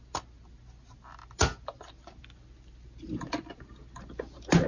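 Sharp clicks and light knocks of LEGO plastic pieces being handled, and the toy jeep and trailer set down on a tabletop. Three clicks stand out, the loudest about one and a half seconds in, with faint rustling between.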